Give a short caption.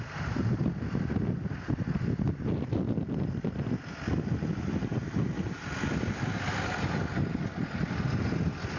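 Landini Vision 105 tractor engine running.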